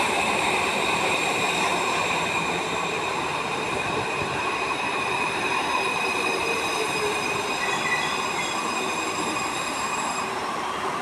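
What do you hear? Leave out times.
An Alstom AS-02 metro train arrives at a station and brakes to a stop.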